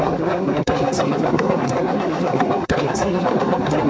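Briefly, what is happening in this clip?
A short sound clip, stacked on itself over a thousand times, reduced to a loud, distorted, dense roar with nothing recognisable left.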